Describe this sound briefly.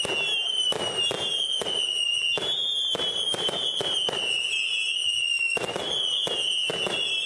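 Fireworks barrage.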